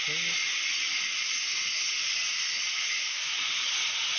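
Shielded metal arc (stick) welding arcs giving a steady, high hiss.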